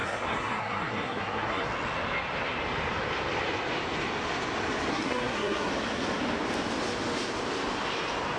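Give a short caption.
Boeing 787's Rolls-Royce Trent 1000 turbofans on landing approach passing low overhead.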